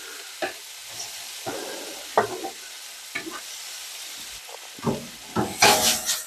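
Diced shallot, celery and red bell pepper scraped off a cutting board with a knife into a stainless steel sauté pan of hot butter, sizzling faintly under scattered scrapes and taps of the knife and board. About five and a half seconds in there is a louder rush of sizzling and scraping as the pan is moved on the burner.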